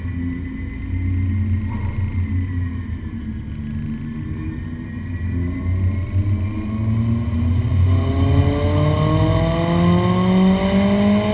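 Honda S2000's inline-four engine on a chassis dyno, heard at its ASM exhaust: it runs at a steady low speed for several seconds, then revs climb steadily in a long pull through the gear, the pitch rising for about eight seconds before cutting off abruptly near the end as the throttle closes.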